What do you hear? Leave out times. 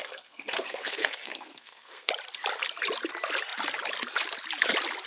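Shallow pond water splashing and sloshing in irregular bursts as a released sturgeon is let go and swims off at the surface near the bank.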